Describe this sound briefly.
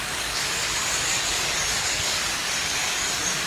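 Steady even background hiss with short, faint high-pitched chirps scattered through it.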